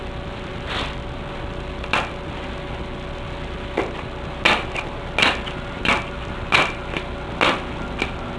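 Hex key snapping onto the strong side of a five-magnet neodymium Halbach array inside an aluminium tube, pulled on too fast to see: a run of sharp metallic clicks, about seven loud ones at uneven gaps with a few fainter taps between.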